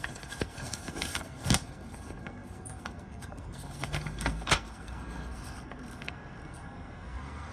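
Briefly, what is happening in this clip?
Hands handling a frozen pizza's plastic packaging and a paper instruction leaflet.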